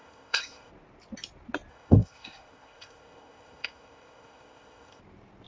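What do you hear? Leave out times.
Eating sounds: scattered small clicks and smacks of chewing, and chopsticks and a spoon tapping stainless steel bowls.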